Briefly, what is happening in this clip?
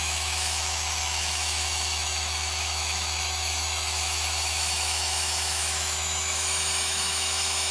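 Rupes mini polisher running steadily, its small yellow foam pad spinning against a car's plastic rear light lens as it polishes the lens with medium compound. The motor sound holds one even pitch and level with no breaks.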